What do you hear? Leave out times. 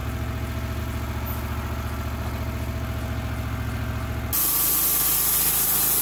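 Wood-Mizer LT15 Wide band sawmill running steadily as its band blade saws lengthwise through a log, with two sharp knocks later on.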